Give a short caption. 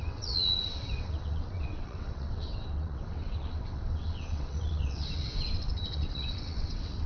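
Outdoor ambience: a steady low rumble of wind on the microphone, with songbirds chirping and calling on and off.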